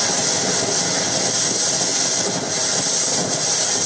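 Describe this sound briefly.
Boat underway in choppy water: its engine runs steadily under loud wind and rushing water on the microphone.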